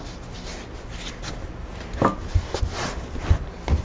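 Dough being kneaded inside a silicone kneading bag on a wooden cutting board: the bag rustles and rubs as it is worked, with several dull thumps on the board in the second half.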